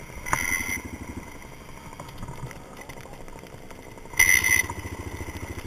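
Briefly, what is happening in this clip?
Kawasaki dirt bike engine idling quietly, with a few sharp clunks and short blips of throttle.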